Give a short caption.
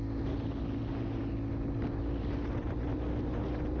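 Single-cylinder four-stroke engine of a 2004 Yamaha Bear Tracker ATV with an FMF aftermarket exhaust, on the move.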